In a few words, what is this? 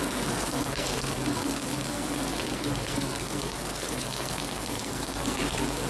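rain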